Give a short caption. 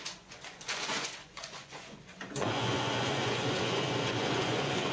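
EBA 5141 heavy-duty P5 security paper shredder running under load, cutting through stacks of A4 sheets fed in one batch after another.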